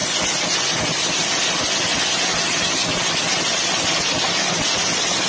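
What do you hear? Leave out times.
Modified Honda TMX 125 motorcycle engine running steadily on its stand, heard close as a dense, hissy sound with little bass.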